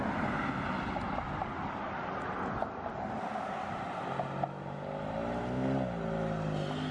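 Vehicles driving past on a road, among them a pickup truck, engines running steadily; about five seconds in one engine note rises and then falls away.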